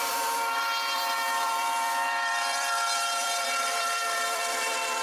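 Locomotive multi-chime air horn sounding one long, steady blast, the grade-crossing warning of Bessemer & Lake Erie locomotive 901 as it leads its train over the crossing.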